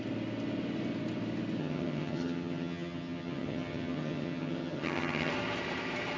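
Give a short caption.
Tractor engine under load, pulling a mulch finisher through the field.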